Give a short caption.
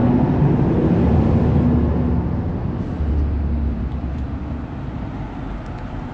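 Road traffic: vehicles passing along the road, their engine hum swelling and fading away.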